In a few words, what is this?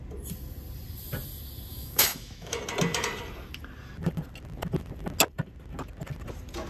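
air gun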